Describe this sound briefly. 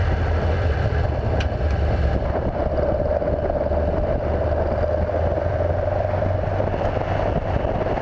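Alfa Romeo 1490 flat-four boxer engine of a Group C race car, heard onboard, running steadily at low revs while the car rolls slowly, with a steady whine above the engine note.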